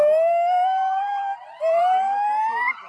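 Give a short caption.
White-cheeked gibbon calling: a run of long rising whoops, three of them, each pitched higher and shorter than the one before, the last ones ending in a quavering climb.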